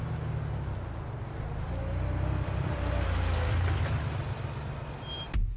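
Red Kia Soul's engine running at low speed with a steady low hum, swelling slightly midway. A single sharp knock near the end.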